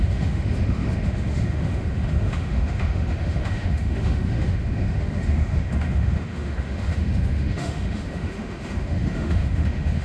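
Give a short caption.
Freight train of tank cars and covered hopper cars rolling past close by: a steady rumble of steel wheels on rail, with occasional sharp clacks.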